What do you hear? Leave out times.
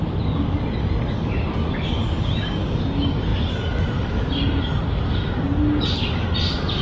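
Doves fluttering their wings as they jostle over seed, while small birds chirp in short high notes throughout.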